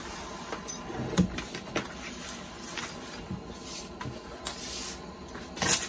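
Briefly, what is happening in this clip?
Rustling of butcher paper and sublimation transfer paper being handled and peeled from a freshly pressed coaster, with scattered light taps and clicks.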